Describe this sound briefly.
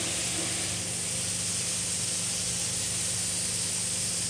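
Caracol robotic-arm large-format 3D printer running as it prints: a steady hum with an airy hiss.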